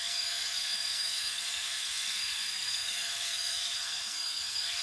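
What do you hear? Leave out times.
Hot air brush (a round-brush hair dryer) blowing as it is worked through hair: a loud, even rush of air with a steady motor whine.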